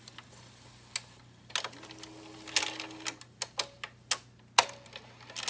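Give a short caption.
General Electric VG-7910 VCR's tape transport mechanism clicking and clunking irregularly as it is asked to play a loaded cassette, over a steady low hum.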